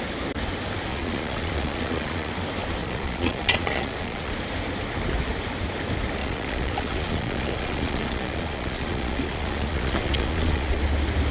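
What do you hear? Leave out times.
Steady rushing of running water, like a stream, with wind rumbling on the microphone and a few faint ticks.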